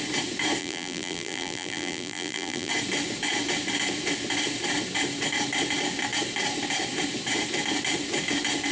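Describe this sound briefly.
A model steam plant running under steam, a hypocycloidal engine and a Vulcan beam engine turning together. They make a fast, even ticking and clatter over a steady hiss.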